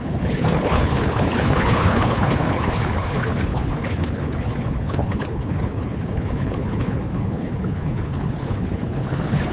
Jizazalay, Ponso no Tao - Waves and tides
Waves and tides
Zoom H2n MS +XY